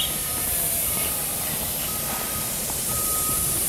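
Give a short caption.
A vehicle's backup alarm beeping at an even pace, one steady pitch. Two spells of loud low rumbling.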